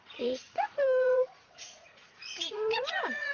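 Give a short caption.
Male red-sided eclectus parrot giving a series of squawks and vocal calls that bend in pitch.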